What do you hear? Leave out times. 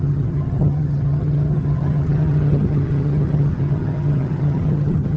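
City bus engine running with a steady low drone, heard from inside the passenger cabin.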